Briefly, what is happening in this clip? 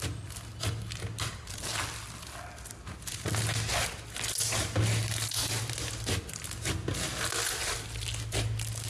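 Foam-bead slime (floam) being squeezed, pressed and stretched by hand.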